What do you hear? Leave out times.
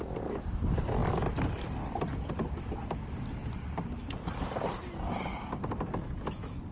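Wind buffeting the microphone in a steady low rumble, with scattered small clicks and knocks of fishing gear being handled in a plastic kayak.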